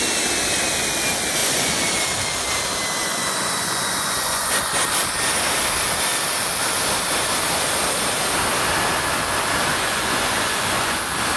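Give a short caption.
Small 50 mm model jet turbine (13 N thrust) running on a test bench: a steady jet rush with a high whine.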